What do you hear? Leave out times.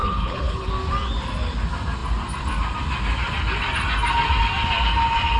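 Funfair ambience: people chattering over a steady low rumble.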